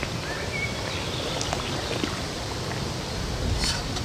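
Steady outdoor background noise with a few faint bird chirps about half a second in, and a brief sharp sound near the end.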